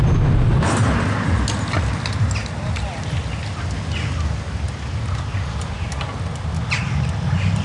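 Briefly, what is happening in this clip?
Bicycle riding noise picked up by a bike-mounted camera: a low rumble of tyres and wind.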